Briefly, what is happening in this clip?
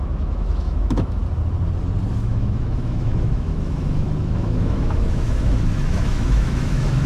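Honda Passport's V6 engine revving up and down under load as the SUV churns through deep mud, its tyres slipping and fishtailing. Mud and water splash against the body and windshield.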